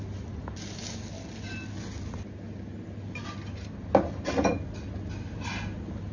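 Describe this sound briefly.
A utensil clinking and knocking against a cooking pot as chopped herbs are stirred into simmering broth.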